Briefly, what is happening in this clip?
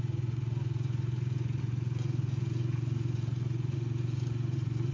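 Engine of a small motor vehicle running steadily while driving along.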